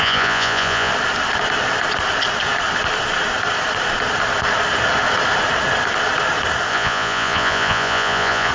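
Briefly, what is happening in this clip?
Bicycle rolling along an asphalt path, heard from a camera mounted on the bike: a steady rushing noise of tyres and air, with frequent irregular small clicks and rattles.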